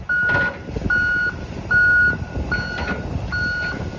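Wheel loader's reversing alarm beeping at an even pace, about one short high beep every 0.8 s, six in all, over the low running of its diesel engine.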